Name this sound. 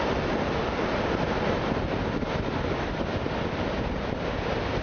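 ocean waves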